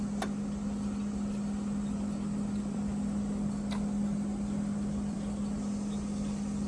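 A steady machine hum over a low rumble, with a couple of light metal clicks about half a second and four seconds in as a drive belt is worked onto the alternator pulley.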